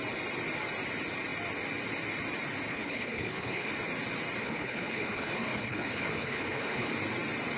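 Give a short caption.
Steady rushing roadside noise with no distinct events.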